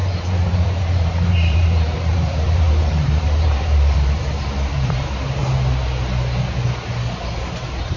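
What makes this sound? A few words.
vehicle engine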